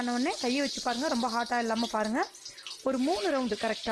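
Murukku dough strands frying in hot oil in a kadai, with a steady sizzle and bubbling. A voice talks over it almost throughout, with a short pause a little past halfway.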